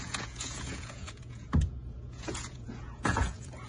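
Plastic-wrapped packets of frozen fish clicking and knocking against each other as they are shifted about in a chest freezer, with two heavier knocks, one a little before halfway and one about three-quarters through.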